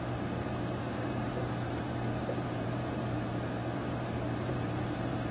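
Steady low hum of room background noise with a faint high whine above it, unchanging throughout.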